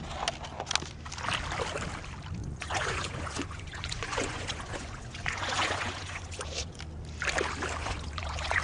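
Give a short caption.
Hand paddling a surfboard.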